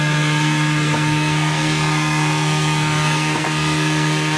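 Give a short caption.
Yamaha R1 inline-four motorcycle engine running loud and unmuffled at a steady speed while being run to destruction.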